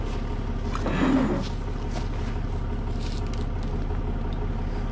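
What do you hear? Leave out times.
Tow truck engine idling steadily.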